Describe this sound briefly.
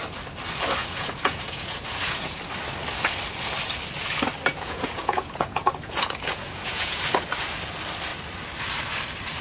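Hands preparing fresh vegetables on a wooden camp table, green onions and a carrot among them: rustling comes and goes, broken by scattered sharp clicks and taps.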